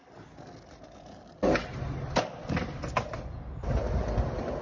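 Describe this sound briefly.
Skateboard wheels rolling on concrete, with several sharp clacks of the board hitting the ground.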